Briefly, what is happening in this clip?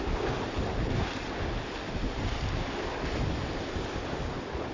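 Sea waves washing against a rocky shore, with wind buffeting the microphone in a steady low rumble.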